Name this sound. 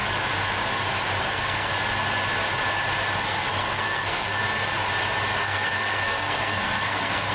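laser machine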